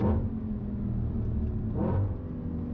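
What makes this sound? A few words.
car engine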